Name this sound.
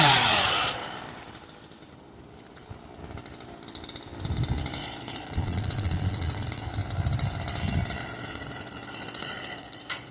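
chainsaw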